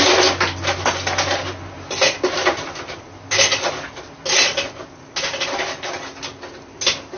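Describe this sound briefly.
Irregular clatter and knocks of household objects being handled, with short rustling bursts in between.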